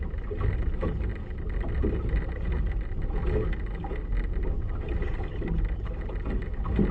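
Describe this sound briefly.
Small boat's outboard motor running under way, a steady low rumble mixed with wind and water noise.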